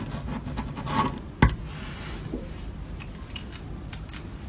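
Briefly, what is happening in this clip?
Fine 0.5 mm gel pen writing cursive on paper: faint scratches and small ticks from the nib's strokes.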